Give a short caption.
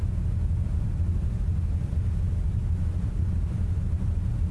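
Steady low rumble of the Tarumizu car ferry's engines, heard on deck while under way.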